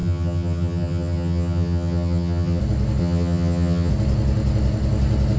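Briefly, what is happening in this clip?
A boat engine running steadily: a low rumble with a fast, even pulse that grows slowly louder.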